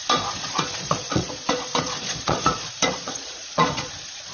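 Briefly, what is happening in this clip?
Chopped onions frying in oil in a stainless-steel pot with a steady sizzle, while a spatula stirs them, scraping and knocking against the pot in quick, irregular strokes.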